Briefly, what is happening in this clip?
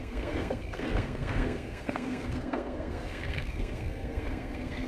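Mountain bike riding a dirt singletrack: wind rumbling on the microphone and tyre noise, with a faint steady buzz that comes and goes and a couple of sharp knocks from the bike hitting bumps.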